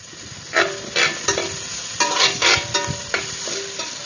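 Chopped shallots, garlic, green chillies and curry leaves sizzling in hot oil in a stainless steel pan, stirred with a metal slotted spoon that scrapes and clinks against the pan several times, each stroke ringing briefly.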